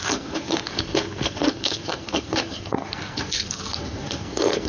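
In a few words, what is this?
chewing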